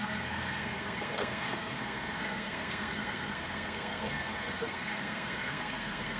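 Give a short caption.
Steady hiss of compressed air flowing through a refill hose into an MDI air car's tank.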